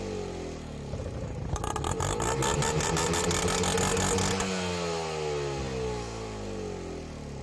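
Tuk-tuk engine being revved with a homemade exhaust back-fire kit: a spark plug in the tailpipe ignites the exhaust into flame. About two seconds in comes a burst of rapid crackling bangs from the exhaust while the revs are held high. The engine then winds down in falling pitch, and the rapid bangs start again near the end.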